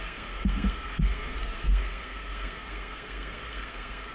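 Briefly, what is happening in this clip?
Onboard sound of an electric go-kart running slowly in traffic.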